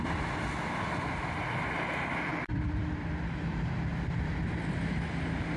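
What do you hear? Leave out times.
Road traffic ambience: a steady low engine hum with tyre hiss on wet tarmac.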